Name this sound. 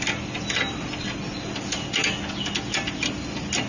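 hand tools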